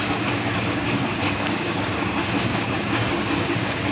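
Pen writing on notebook paper, faint scratchy strokes, over a steady low background hum.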